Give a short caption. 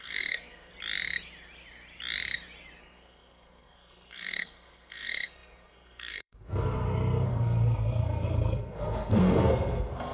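Three recorded animal calls in turn, each cut off abruptly.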